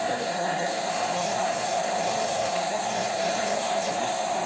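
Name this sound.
hair dryer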